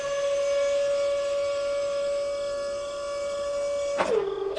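Small electric gear motor of a toy crane's winch running with a steady high whine; about four seconds in it briefly drops lower in pitch, then comes back up.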